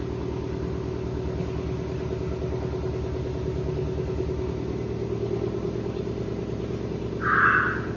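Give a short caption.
A faint, steady low hum runs throughout.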